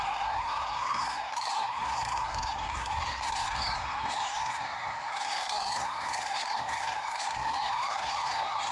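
A flock of sandhill cranes calling in flight, many birds overlapping in a continuous chorus.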